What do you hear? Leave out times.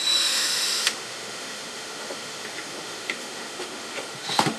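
Cordless drill running against the boat's dash panel in short bursts.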